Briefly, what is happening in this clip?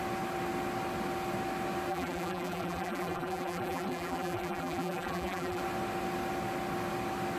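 Laser cutter running steadily as it slowly cuts through 3/8-inch acrylic at 85 power.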